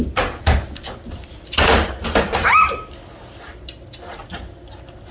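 A dog whining in short rising whimpers, once about two and a half seconds in and again at the end, with knocks and a loud clank about one and a half seconds in as the wire dog crate is bumped.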